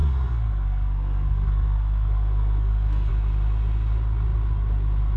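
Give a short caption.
BMW M5 F10's 4.4-litre twin-turbo V8 through its quad exhaust.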